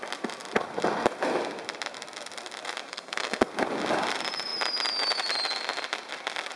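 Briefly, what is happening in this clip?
Aerial fireworks shells bursting with sharp bangs, about four spread through.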